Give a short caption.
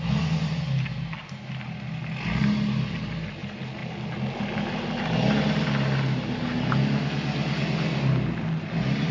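Pickup truck towing an enclosed trailer, its engine running steadily with tyre noise on wet pavement.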